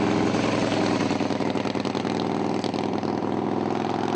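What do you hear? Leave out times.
Harley-Davidson V-twin motorcycle engines running and revving.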